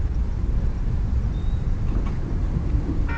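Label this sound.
train horn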